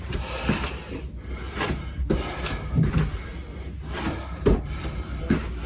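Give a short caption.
Person doing lunges.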